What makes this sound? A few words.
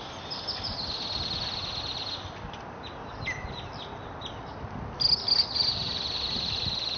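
insect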